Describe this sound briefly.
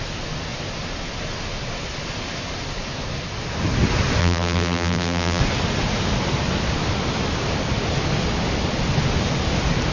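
Steady rush of a waterfall and whitewater rapids, with no pauses.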